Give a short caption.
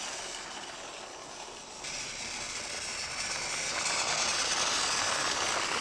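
Battery-powered Trackmaster toy trains running on plastic track: small electric motors whirring with the wheels running along the track, the sound jumping suddenly in level a few times.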